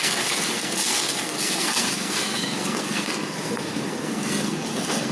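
Dry leaf litter rustling and crackling as macaques move over it, a steady hiss with a few sharp crackles.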